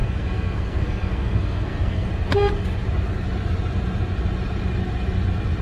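Steady low rumble of a car, with one short car-horn toot about two seconds in.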